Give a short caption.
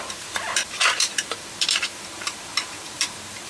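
Small metal clicks and taps as a tripod head is screwed onto a camera slider's carriage, with a long metal tool turning the screw beneath.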